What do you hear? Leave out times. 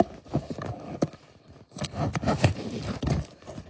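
Close handling noise: irregular knocks, taps and scrapes of small dolls and a plastic toy bunk bed being moved about.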